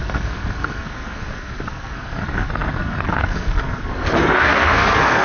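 Wind noise on the microphone of a camera on a flying paraglider, a steady rush that swells into a louder gust about three and a half seconds in.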